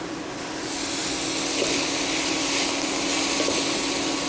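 Diced bell peppers and onions sizzling in oil in a cast-iron skillet, with a few light knocks from a wooden spatula stirring them in the second half.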